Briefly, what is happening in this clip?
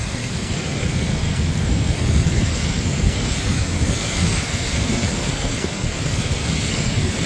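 Torrential rain pouring down steadily, with a low, uneven rumble underneath.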